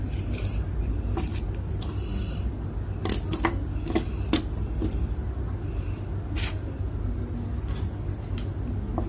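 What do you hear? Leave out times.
Scattered light clicks and taps of small plastic phone parts and a small screwdriver being handled against a smartphone's opened frame during disassembly, over a faint steady low hum.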